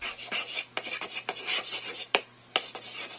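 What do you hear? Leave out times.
Chalk writing on a blackboard: an uneven run of short scratchy strokes with a few sharp taps.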